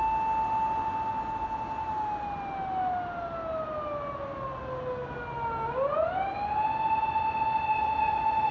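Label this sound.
siren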